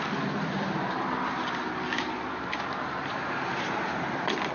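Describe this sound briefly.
A fillet knife knocks and clicks sharply against a cutting table a few times as a fish is filleted.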